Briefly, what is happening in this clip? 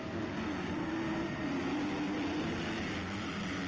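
Motocross dirt bike engines running hard, the pitch rising and falling.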